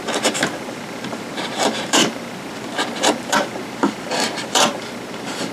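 Leatherman Free T4 multi-tool knife blade cutting small pieces off thin cord against a board: about a dozen short, sharp cutting snicks, the loudest about one and a half seconds in.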